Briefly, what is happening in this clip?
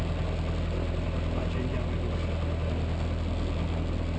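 Single-engine light aircraft's piston engine idling on the ground, heard from inside the cabin.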